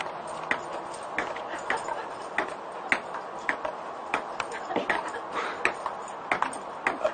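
Table tennis rally: the ball clicking back and forth off the paddles and the table, two or three hits a second at an uneven pace.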